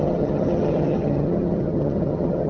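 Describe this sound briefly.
Steady low rumble of a moving vehicle's engine and road noise, picked up by a camera mounted on the vehicle.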